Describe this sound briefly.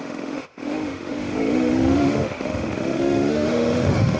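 Beta Xtrainer 300 two-stroke dirt bike engine being ridden hard, its pitch rising and falling again and again with the throttle.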